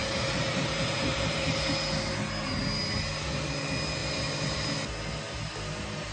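TwoTrees SK1 CoreXY 3D printer running a print: a steady whir from its fans with a thin high whine over it as the print head moves. The sound changes abruptly about four and a half seconds in.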